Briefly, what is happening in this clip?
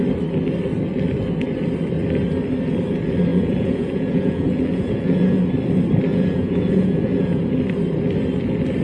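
Steady rumble of riding an e-mountain bike: wind buffeting the microphone and tyres rolling over the track, with no clear breaks.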